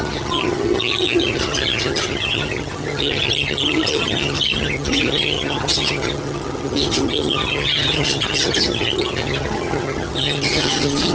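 Many budgerigars chattering together in an aviary flight, a dense, continuous mix of short high chirps.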